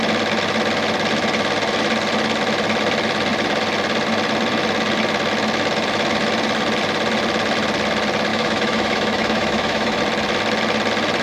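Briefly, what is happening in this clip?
A Standard 8 cine projector running steadily: a constant mechanical whirr with a steady hum.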